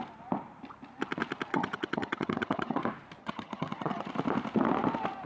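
Paintball markers firing a rapid string of shots, about ten a second for roughly two seconds starting about a second in, followed by scattered single shots.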